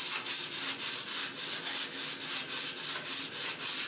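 150-grit sandpaper rubbed by hand along the edge of a wooden cabinet part in quick, even back-and-forth strokes, about three a second, cleaning up the edges.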